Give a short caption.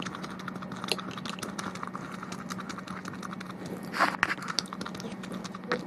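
Close-miked eating sounds: wet, clicky chewing of chewy rice cakes and fried snacks.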